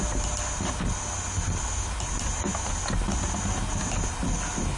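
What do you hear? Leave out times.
Computer mouse clicks and keyboard key taps, irregular, while vertices are being moved in a 3D modelling program. Beneath them run a steady low hum and a faint high whine that keeps cutting in and out.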